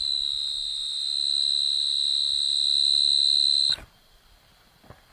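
A steady, high-pitched whine-like tone that holds one pitch for about four seconds, getting slightly louder, then cuts off suddenly.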